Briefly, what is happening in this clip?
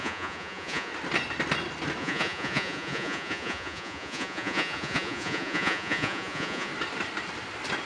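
KRL Commuter Line electric commuter train rolling slowly past, its wheels clicking and clacking over the rail joints in an uneven run of knocks over a steady rumble.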